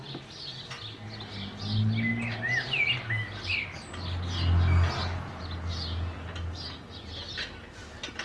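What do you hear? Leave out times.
Garden birds chirping and singing in many short calls.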